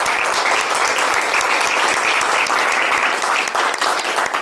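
A room of people applauding with steady, dense clapping that fades out at the very end.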